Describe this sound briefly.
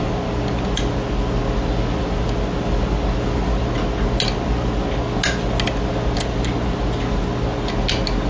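About a dozen small, sharp metallic clicks at irregular intervals: a lock pick working the levers of a vintage US Mail four-lever padlock under tension from an Allen wrench.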